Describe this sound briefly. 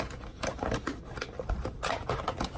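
Stiff clear plastic packaging crackling and clicking as it is handled and pulled apart to free a figure.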